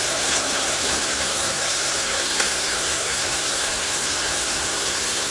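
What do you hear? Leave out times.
Cuttlefish and mushrooms frying in pans on a hot stove: a steady sizzling hiss, with a few faint clicks.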